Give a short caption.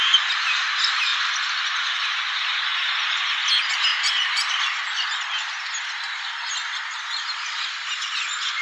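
Many small birds chirping and twittering at once, a dense chorus over a steady hiss.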